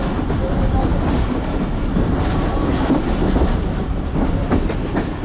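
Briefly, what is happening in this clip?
Pakistan Railways passenger train running along the track, heard from inside the coach: a steady rumble of wheels on rails with repeated short knocks.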